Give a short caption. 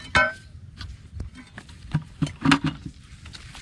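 Metal spade knocking and scraping against hard dry mud and clods, in irregular strokes, a few of them ringing briefly like a clink.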